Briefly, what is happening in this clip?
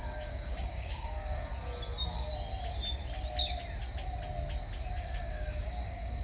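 Outdoor garden ambience: a steady high insect drone.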